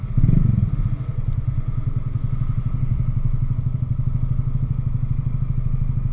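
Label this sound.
motorcycle engine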